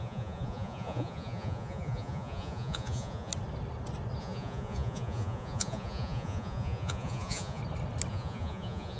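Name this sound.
ambient noise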